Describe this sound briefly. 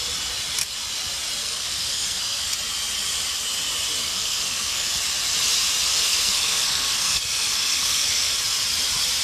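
BR Standard Class 9F 2-10-0 steam locomotive No. 92203 hissing steam as it runs slowly in, with steam blowing from its open cylinder drain cocks. The steady hiss grows gradually louder as the engine draws near.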